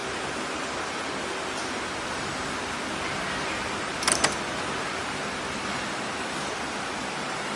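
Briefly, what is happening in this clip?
Steady noise of factory machinery.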